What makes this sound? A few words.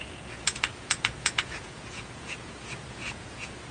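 vape atomizer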